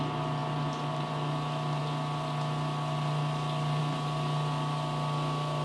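KitchenAid food processor motor running with a steady hum, mixing flour as olive oil is streamed in through the feed tube for a pastry crust.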